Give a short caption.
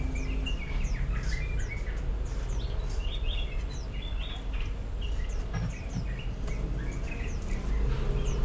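Many small birds chirping and calling at once, a busy mix of quick high chirps and short whistled phrases, over a steady low rumble.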